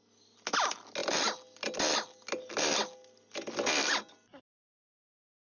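Mechanical ratcheting clicks in about five short bursts, each under half a second and spaced under a second apart, with a faint steady hum beneath the first few.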